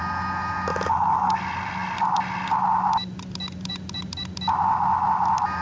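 Small electric motors of a remote-control toy excavator whining in short bursts as the boom and arm are worked, with a run of rapid even clicking in the middle of the stretch.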